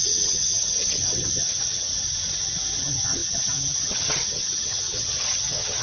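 Steady, high-pitched drone of an insect chorus in the trees, with faint voices underneath.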